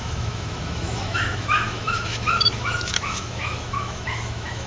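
An animal's short, high calls, about a dozen quick yips in three seconds, over a steady low hum, with a couple of sharp clicks in the middle.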